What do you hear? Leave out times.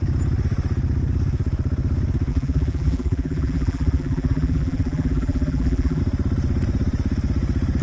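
Enduro dirt bike engine running steadily at low speed along a muddy trail.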